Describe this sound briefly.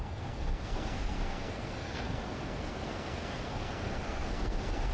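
Heavy storm surf breaking and washing over granite rocks in a continuous rush of churning water, with strong mistral wind buffeting the microphone in deep, uneven gusts.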